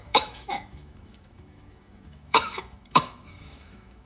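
A person coughing for a puppet, a staged cough: two coughs in the first second, then two more at about two and a half and three seconds in.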